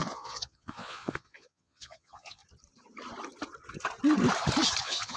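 Wet splashes as a carp is dropped into a plastic bucket, then a pause of a second or two before water sloshing and splashing resume.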